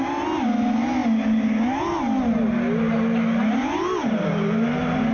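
FPV freestyle quadcopter's brushless motors and propellers whining, the pitch swooping up and back down several times as the throttle is punched and eased through the tricks.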